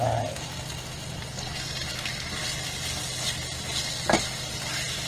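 Raw marinated chicken pieces sizzling in a hot nonstick frying pan with onions and mushrooms, steady, while being stirred with a utensil. The utensil clicks sharply against the pan twice near the end.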